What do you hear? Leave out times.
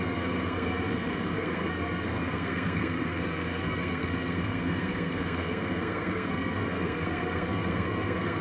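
Jet Provost Mk5's Viper turbojet and rushing airflow heard from inside the cockpit.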